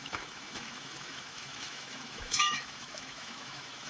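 Shallow mountain stream running steadily over stones, with a faint click just after the start and one brief, sharp, ringing sound about two and a half seconds in.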